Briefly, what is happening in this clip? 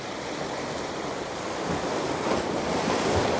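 Small waves washing in at the water's edge, a steady wash of surf that swells and eases a few times, with wind buffeting the microphone.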